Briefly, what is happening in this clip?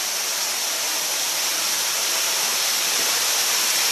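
A waterfall pouring into a sea cave.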